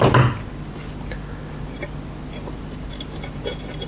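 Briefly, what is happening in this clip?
Light ticks and clicks from working a soldering iron and copper solder wick over a small circuit board.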